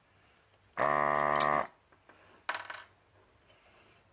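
Electric desoldering gun's vacuum pump buzzing steadily for just under a second, about a second in, as it sucks molten solder off a capacitor's leads on a circuit board. A short clatter follows about a second and a half later.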